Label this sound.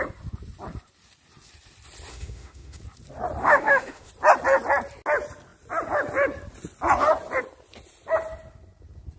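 dog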